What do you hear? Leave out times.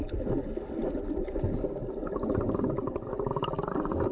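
River water heard through a submerged camera: a muffled rushing and gurgling with a steady low hum and scattered small clicks.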